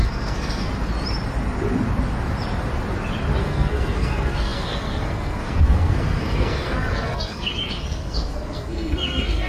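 Birds chirping over a steady low rumble of background noise. Faint chirps come early, and a run of quick, clearer chirps starts about three-quarters of the way in.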